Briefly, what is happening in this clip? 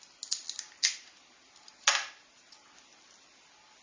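Sharp snaps and crackles of PLA support material being broken off a 3D-printed part by hand.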